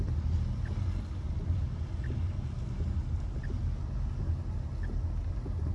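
Steady low road and engine rumble inside a car cabin, driving slowly on a wet street, with faint short ticks about every second and a half.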